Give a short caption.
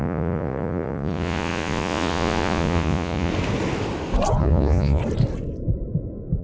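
Sound-design effects.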